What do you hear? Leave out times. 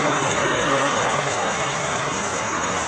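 Vehicle engines and road noise on a driving course, across several edited clips that cut abruptly.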